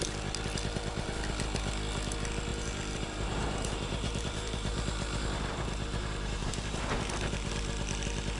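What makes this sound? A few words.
paramotor engine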